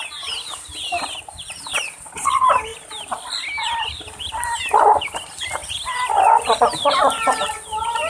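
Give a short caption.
A flock of chickens clucking and chattering as they feed. Many short high calls run throughout, with louder clucks breaking in now and then.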